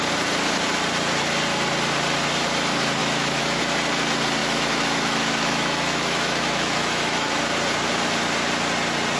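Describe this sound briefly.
Toro Multi Force's engine running steadily while its front power broom sweeps icy snow off pavement, mixed into a dense steady whir.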